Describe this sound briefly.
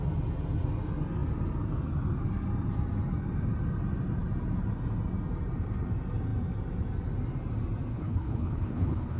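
Steady low rumble of an Airbus A380 cabin in flight, the engine and airflow noise heard inside the lavatory.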